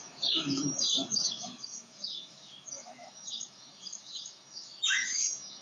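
Baby budgerigar cheeping: a run of short, high cheeps about two a second, fairly faint, with a louder cheep about five seconds in.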